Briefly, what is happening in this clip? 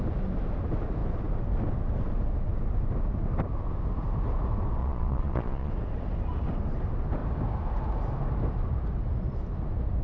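Wind and road noise in the open cabin of a Nissan 370Z roadster driving with its top down, over the low sound of its V6 engine running.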